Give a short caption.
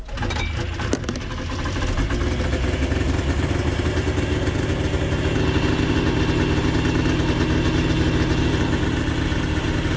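Yamaha Enticer two-stroke snowmobile engine starting.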